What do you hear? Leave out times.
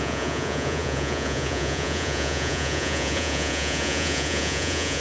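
Small tractor's engine running steadily with a low hum as it tills a flooded rice paddy.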